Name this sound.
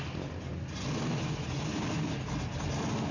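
car engine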